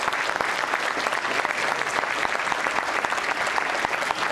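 Audience applauding: a dense, steady stream of hand claps.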